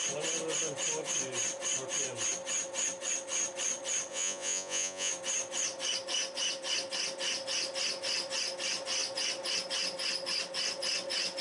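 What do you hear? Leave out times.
Wohlhaupter UPA 5 boring and facing head turning in a milling machine, its single-point tool facing the round surface of a cross slide.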